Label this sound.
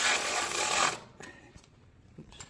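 power tool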